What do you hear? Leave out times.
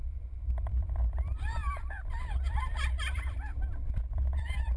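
Low rumble of a car being driven hard around an autocross course, heard inside the cabin.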